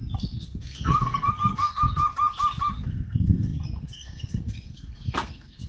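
Zebra dove (perkutut) cooing: a quick run of about nine evenly spaced notes, lasting about two seconds and starting about a second in, over low rustling noise.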